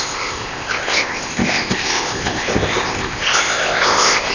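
Electric RC off-road buggies running on a dirt track: a steady hiss of tyres and motors, with louder surges near the end.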